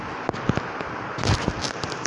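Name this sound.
clicks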